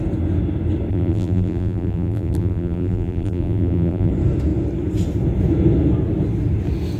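Steady low rumble of a moving passenger train, heard from inside the carriage. A few faint ticks come through, and one sharp click just before the end is the loudest moment.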